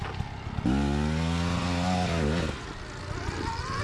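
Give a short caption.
Enduro dirt bike engine revving in repeated throttle blips, pitch rising and falling again and again, as the bike is ridden over a log and along a rough forest trail. The sound breaks off abruptly a few times.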